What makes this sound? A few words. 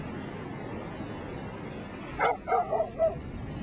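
dog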